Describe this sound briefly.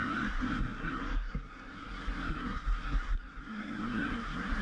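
KTM 350 EXC-F four-stroke single-cylinder dirt bike engine running hard, its revs rising and falling with the throttle and gear changes.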